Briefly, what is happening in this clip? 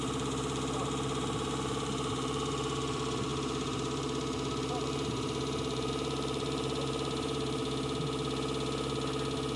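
Off-road buggy's engine idling steadily, the pitch and level holding even throughout.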